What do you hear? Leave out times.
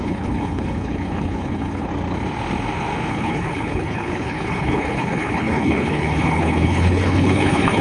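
Detroit Diesel Series 60 diesel engine of an MCI D4500 coach, heard from on board while the bus drives.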